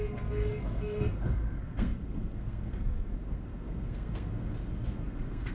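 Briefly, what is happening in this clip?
Interior noise of a London double-decker bus on the move: steady engine and road rumble with scattered rattles and clicks.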